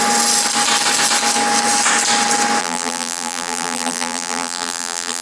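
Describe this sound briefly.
A steady low hum.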